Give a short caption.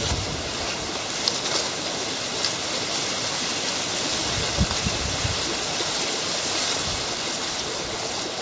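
Lake water lapping and trickling among reeds.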